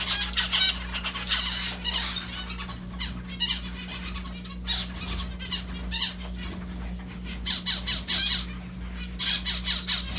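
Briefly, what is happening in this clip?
Zebra finches calling: rapid strings of short, high calls in several bouts with brief pauses between them.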